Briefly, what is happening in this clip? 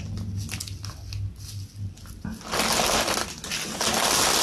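Clear plastic bag crinkling as hands rummage through it among small zip bags of diamond-painting drills.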